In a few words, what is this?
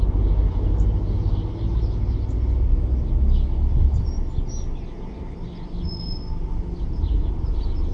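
birds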